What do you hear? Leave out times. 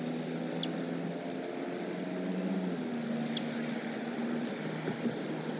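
An engine drones steadily.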